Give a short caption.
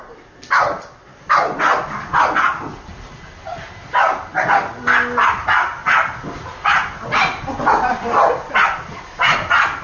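A pack of Boston Terriers barking excitedly at a running stick vacuum cleaner.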